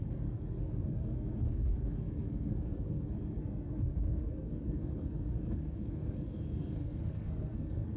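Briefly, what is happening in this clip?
Steady low rumble of a car's road and engine noise heard from inside the cabin while driving.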